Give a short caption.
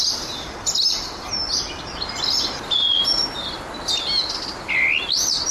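Small birds chirping.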